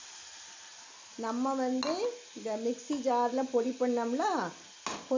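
Chicken pieces tipped into a hot pressure-cooker pot of masala, sizzling steadily, with two short knocks about one and a half and four and a half seconds in. A voice talks over the sizzle from about a second in.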